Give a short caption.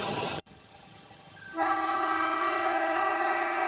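A run of Indian Railways locomotive horns. First comes the rumble of a passing electric locomotive.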